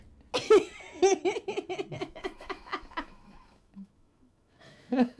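A burst of hearty laughter, rapid pitched pulses that die away after about three seconds; a short bit of voice comes near the end.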